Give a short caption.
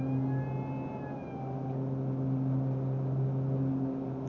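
Beechcraft King Air's twin turboprop engines and propellers droning steadily in the cockpit during the initial climb.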